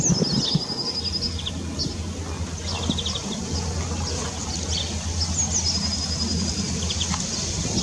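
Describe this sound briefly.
European greenfinch calling: a high note that drops quickly.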